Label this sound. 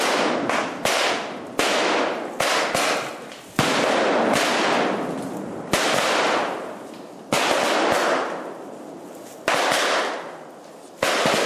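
fireworks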